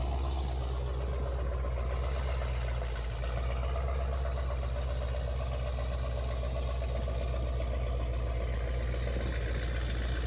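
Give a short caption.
Modified Jeep Grand Cherokee Trackhawk's supercharged V8 running at low speed with a loud, steady, deep exhaust note.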